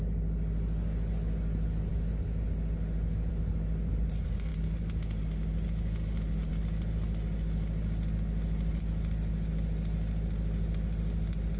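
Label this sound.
welding arc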